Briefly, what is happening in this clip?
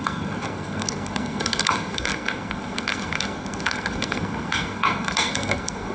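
Sharp plastic clicks and taps of truke BTG Alpha true wireless earbuds being fiddled into their glossy plastic charging case, where one is catching and won't sit.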